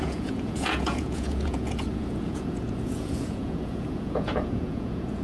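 Playing cards being handled and moved through a new deck by hand, making a few soft clicks and snaps; the sharpest comes about a second in.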